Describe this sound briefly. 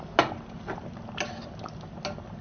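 Scattered sharp taps and clicks, about six, from hands adding Knorr Suiza bouillon to a stainless steel pot of red chile sauce, over a faint steady low hum.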